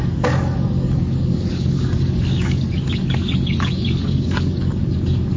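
Open-air roadside ambience: a steady low hum, with faint bird chirps in the middle and a few small clicks, the sharpest just under half a second in.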